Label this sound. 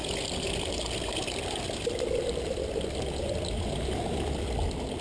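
running water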